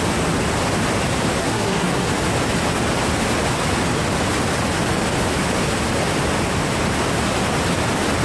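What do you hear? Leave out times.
Whitewater of a river cascading and rushing through a rocky gorge: a loud, steady rush of water with no breaks.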